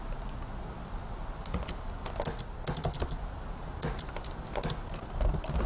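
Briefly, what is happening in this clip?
Typing on a computer keyboard: irregular, unevenly spaced key clicks as a short command is typed and entered.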